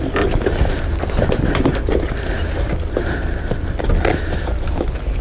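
Canvas boat canopy rustling as its edge is pulled down and hooked onto metal fasteners along the side deck, with a few sharp clicks and knocks as the hooks catch, over a low steady rumble.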